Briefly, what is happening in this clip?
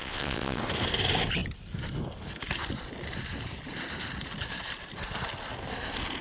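Wind rushing over an action camera's microphone as a downhill mountain bike is ridden fast over rough trail, with the bike rattling and knocking throughout.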